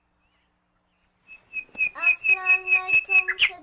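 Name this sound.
bird chirping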